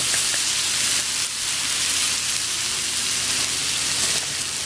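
Hot glazed chicken sizzling with a steady hiss, its pan juices and the can liquid just poured over it. There is a short thump just at the start.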